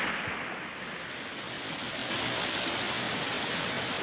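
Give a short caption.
Steady rush of the Kunhar River's fast water running over stones, as an even hiss without pauses.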